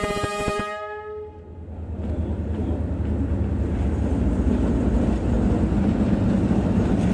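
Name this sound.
train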